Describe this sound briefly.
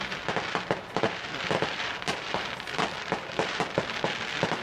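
Fireworks going off at a distance.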